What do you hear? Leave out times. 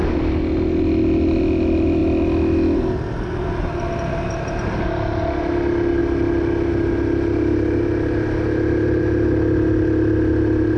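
Yamaha XT225's single-cylinder four-stroke engine running under way, its note dropping and rising as the throttle is eased and opened.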